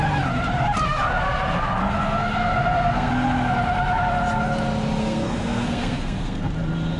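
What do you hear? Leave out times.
Heard from inside the cabin, the turbocharged straight-six of a Toyota JZX100 Mark II drift car has its revs rising and falling through the corners while the rear tyres squeal in a wavering, unbroken howl as the car slides.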